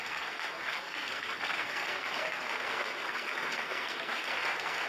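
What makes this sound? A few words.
applause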